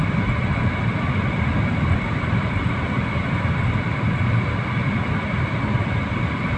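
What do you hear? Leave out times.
Steady road and engine rumble heard from inside the cabin of a moving car, holding an even level throughout.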